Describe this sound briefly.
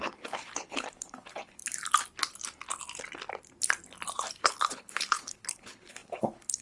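Close-miked crunching and chewing of pepperoni Chicago-style pizza with a crisp crust, as irregular crackling bites in clusters.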